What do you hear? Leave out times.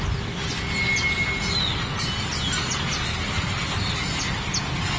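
Freight train of hopper wagons rolling slowly past in a low, uneven rumble, with small birds chirping many short chirps over it.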